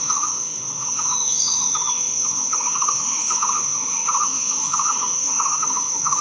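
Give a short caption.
Insect chorus: a loud, steady high-pitched whine over a fast pulsing trill.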